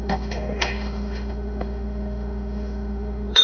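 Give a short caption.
Kitchen utensils and dishes being handled: scattered light clicks and knocks.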